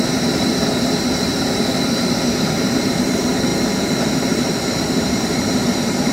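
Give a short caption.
Gas torch flame burning with a steady roaring hiss while refrigerator tubing is brazed.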